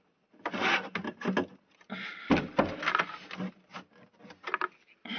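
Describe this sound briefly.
Hands handling flexible corrugated heater ducts: repeated rubbing, scraping and knocking as the hoses are pulled about and refitted.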